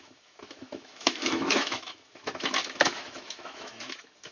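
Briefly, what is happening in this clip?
Box cutter slicing and scraping along the packing tape on a cardboard shipping box, with tape ripping and cardboard rustling in a series of short, irregular strokes.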